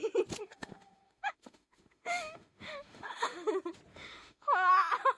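A woman laughing in several short bouts, the last one high and wavering, with a sharp click about half a second in.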